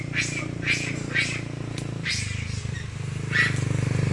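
Monkeys (long-tailed macaques) giving a series of short, high-pitched calls over a vehicle engine running steadily. The engine grows louder from about halfway through.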